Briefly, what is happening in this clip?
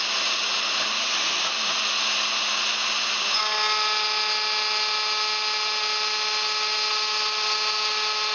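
ShopBot CNC router's spindle, at speed setting 3 of 6, driving a 1/8-inch carbide end mill through steel plate: a loud, steady whine over the noise of the cut.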